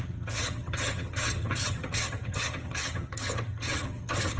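Hand ratchet wrench clicking in quick, even strokes, about three a second, as it tightens the nut on a shock absorber mount.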